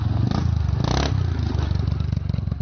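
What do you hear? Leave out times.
Yamaha Kodiak ATV's single-cylinder four-stroke engine breathing through a homemade exhaust.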